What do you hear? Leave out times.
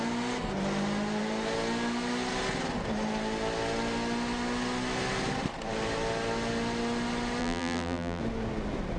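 Turbocharged four-cylinder of a tuned, roughly 500 hp Lancia Delta Integrale 16v driven hard on track. Its revs climb and drop back again and again as it pulls through the gears.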